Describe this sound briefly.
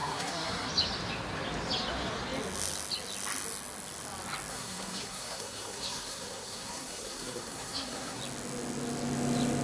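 Outdoor ambience of insects chirping in short, scattered calls over a soft background hiss.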